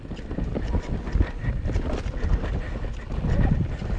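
Mountain bike rolling fast down a dirt singletrack: a steady low rumble from the tyres and frame over rough ground, with many quick rattling clicks and knocks from the bike as it is shaken over roots and bumps.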